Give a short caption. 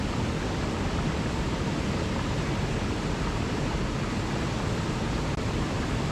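Waterfall rushing in a steady, even roar of falling water.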